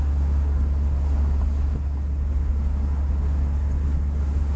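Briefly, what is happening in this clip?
BMW M3 driving, heard from inside the cabin: a steady low engine and road drone.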